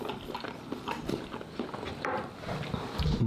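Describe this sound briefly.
Close-miked eating of chicken wings: wet chewing and lip-smacking with many sharp clicks as the meat is bitten off the bone.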